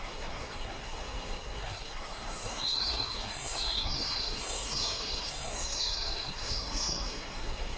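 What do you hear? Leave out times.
Birds chirping in several short bouts over a steady background hiss of outdoor ambience.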